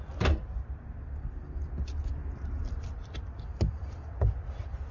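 Hand handling and pressing carpeted trunk trim covers into place: one sharp knock about half a second in and two lighter knocks near the end, over a low steady rumble.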